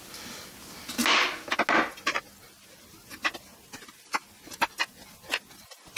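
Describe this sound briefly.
Kitchen knife cutting cauliflower on a cutting board.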